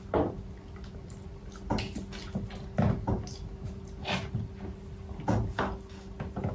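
Eating and food-handling sounds: scattered short crackles, clicks and wet squishes from food being picked apart by hand and chewed, a few seconds apart, over a faint steady hum.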